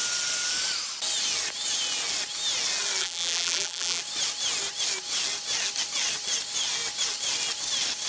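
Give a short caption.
Handheld power tools cutting and grinding hardwood. A bar-type power cutter notching the base runs with a steady high whine.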